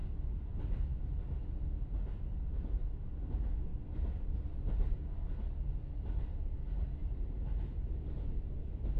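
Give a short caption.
Cabin sound of a JR Hokkaido KiHa 150 diesel railcar running, with its Komatsu 450 PS turbo diesel engine droning beneath the floor and wheels clicking over rail joints.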